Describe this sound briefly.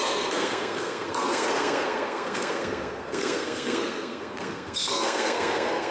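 Squash rally.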